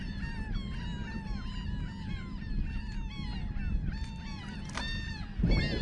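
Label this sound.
birds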